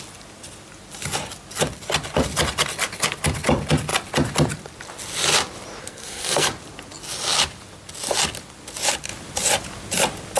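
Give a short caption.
A chef's knife chopping sliced onion finely on a wooden cutting board.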